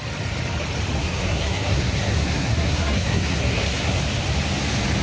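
Traffic on a rain-flooded street: motorbike and auto-rickshaw engines running with a steady low rumble, over a continuous hiss of rain and tyres splashing through the water.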